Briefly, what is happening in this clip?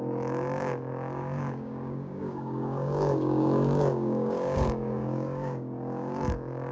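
A truck doing a burnout: the engine is held at high revs while the spinning rear tires squeal.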